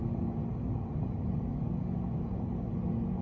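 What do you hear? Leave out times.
Low, steady, muffled rumble of city traffic heard through a closed hotel window.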